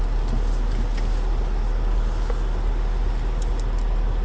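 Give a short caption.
Car interior noise while driving on a wet road: a steady low rumble of engine and tyres.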